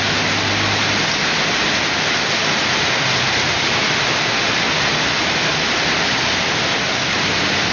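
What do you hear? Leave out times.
Heavy rain falling in a steady, unbroken hiss.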